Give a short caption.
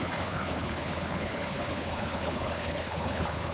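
Rice combine harvester (the 105 model) running steadily as it works the paddy: a continuous engine drone.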